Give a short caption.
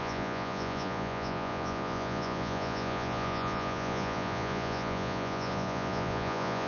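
Steady city street traffic noise heard while cycling.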